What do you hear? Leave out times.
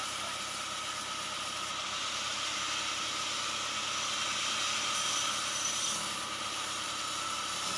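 Band sawmill running steadily with a constant high whine, its blade sawing lengthwise through a bent log being slabbed into boards.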